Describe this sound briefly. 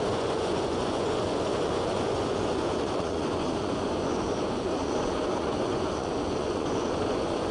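Onboard sound of a twin-motor electric RC plane in flight.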